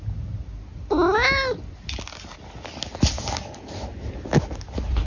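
Long-haired tabby cat gives one short meow, rising then falling in pitch, about a second in. Rustling and several sharp knocks follow, the loudest a pair about a third of a second apart near the middle.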